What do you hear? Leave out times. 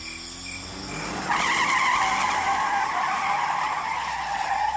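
Crickets chirping in a steady pulse.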